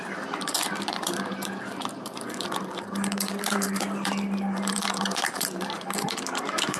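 A screwdriver and a plastic wall switch faceplate being handled and screwed into place: scattered plastic clicks, taps and scrapes. A faint steady hum runs underneath, clearest in the middle.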